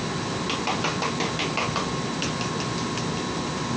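Chili powder being shaken out of a spice shaker over a tray of cut vegetables: a quick, irregular run of light clicks and taps, about a dozen, stopping about three seconds in.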